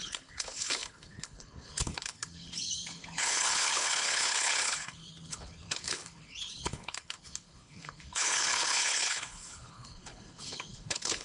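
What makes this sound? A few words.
air compressor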